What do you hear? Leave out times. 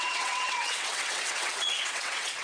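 Audience clapping steadily.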